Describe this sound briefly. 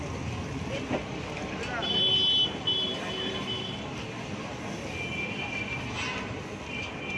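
Busy street traffic noise with vehicle horns.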